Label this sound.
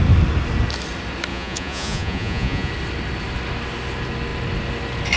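truck engine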